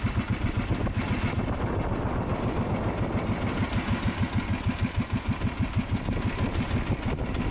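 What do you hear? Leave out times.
Small outrigger boat's engine running steadily under way, with a fast, even chugging pulse, over the rush and splash of water along the hull and outriggers.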